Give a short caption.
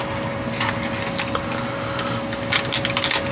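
Paper-and-foil cookie-mix packet crinkling and tapping as its powder is shaken out into a plastic mixing tray.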